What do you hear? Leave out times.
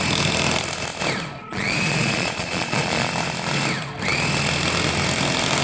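Electric mini chopper (hachoir) chopping parsley in short pulses, switched by pressing its top.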